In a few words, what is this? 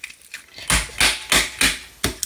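slime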